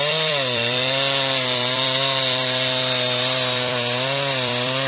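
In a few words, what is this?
chainsaw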